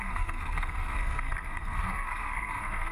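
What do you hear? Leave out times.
1960 Cooper T-52 Formula Junior's engine at racing speed, heard from on board: the revs climb and fall, with sudden drops in pitch at gear changes several times, over a steady rushing noise.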